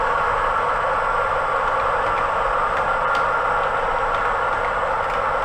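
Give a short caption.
Sound decoder in an N gauge model diesel multiple unit playing its engine sound through the model's tiny speaker: a steady, thin running noise.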